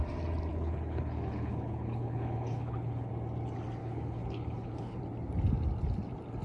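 Small boat's outboard motor running with a steady low hum, fading out about four and a half seconds in. A brief low rumble follows about five and a half seconds in.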